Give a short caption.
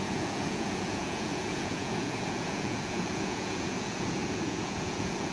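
Rainbow Falls, a very tall waterfall plunging into a rock pool: a steady, loud rushing roar of falling water.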